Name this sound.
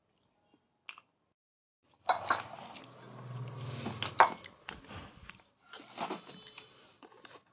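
snack packet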